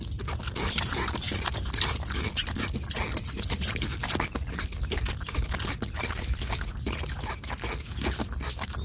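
Two juvenile vervet monkeys sucking milk from feeding bottles, a quick, irregular run of small wet sucking clicks and smacks.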